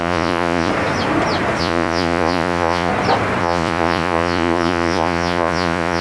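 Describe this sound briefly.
Animal calls.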